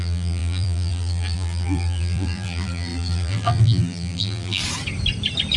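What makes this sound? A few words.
animal call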